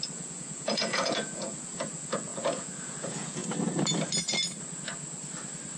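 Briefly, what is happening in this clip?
Metal hand tools clinking and clanking against a truck's steering box while a steering brace is fitted. The sound comes in several short clusters of sharp clicks, some as quick runs.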